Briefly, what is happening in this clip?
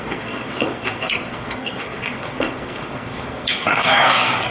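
Close-miked mouth sounds of someone chewing sushi dipped in a creamy sauce: scattered sharp, wet clicks and smacks, over a faint steady hum.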